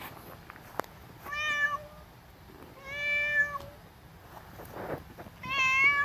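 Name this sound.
cat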